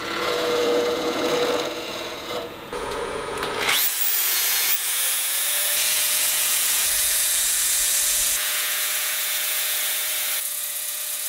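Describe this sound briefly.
Manzanita burl on a running wood lathe.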